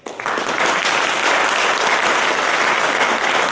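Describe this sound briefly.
A brief near silence.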